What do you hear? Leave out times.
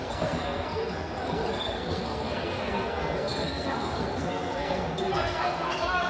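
Sound of an indoor futsal game in a gym hall: players and spectators shouting, with the thuds of the ball being kicked and bouncing on the court.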